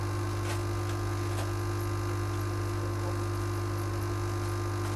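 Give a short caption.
Steady electrical mains hum from bench equipment.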